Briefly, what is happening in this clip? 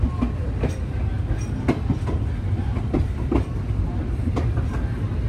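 Passenger train rolling along, heard from its open end platform: a steady low rumble of wheels on rail with irregular metallic clanks and clicks.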